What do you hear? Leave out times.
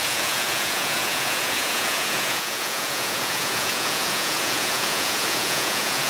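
Small waterfall pouring down a rock face into its plunge pool: a steady, even rush of falling and splashing water, its tone shifting slightly a few times.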